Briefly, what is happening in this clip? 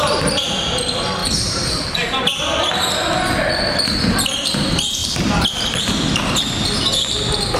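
Indoor basketball game sounds in a large gym: a ball bouncing on the hardwood floor, with players' voices calling out on the court.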